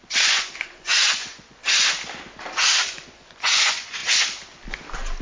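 Microfiber towel wiping the ceramic coating over a jet ski's painted hull: six short swishing strokes, one roughly every second. A few sharp knocks near the end.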